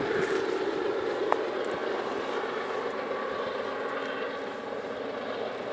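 Diesel freight locomotives running: a steady engine hum and rumble, with one brief sharp tick about one and a half seconds in.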